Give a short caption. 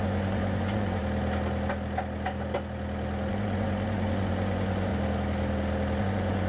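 John Deere tractor's diesel engine idling steadily while a snowplow is pinned to its hitch.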